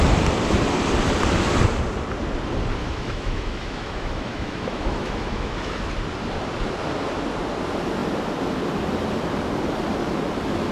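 River current rushing steadily, with wind buffeting the microphone in gusts at the start and again near the end.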